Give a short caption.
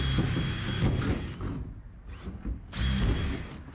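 Cordless drill drilling out the rivets that hold a race car's body panel. The motor whines in four short bursts with brief pauses between them as the bit cuts through each rivet head.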